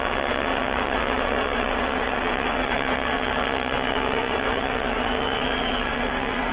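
Steady hiss with a low mains hum from an old broadcast soundtrack.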